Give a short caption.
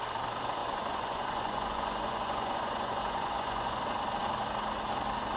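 DoAll vertical milling machine cutting a 1/2-inch keyway into a cold-rolled steel shaft with an end mill: a steady run of motor hum and cutting noise under the hiss of a Kool Mist air blast clearing the chips from the cut.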